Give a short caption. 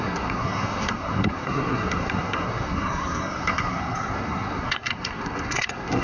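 Hot rod's 350 cubic-inch V8 with Thumpr cam, chromed headers and sidepipes, idling with a steady low rumble. A few sharp clicks and knocks sound over it.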